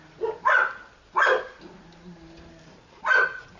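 A dog barking: a few short, separate barks, two close together near the start, one about one and a half seconds in, and one more past three seconds.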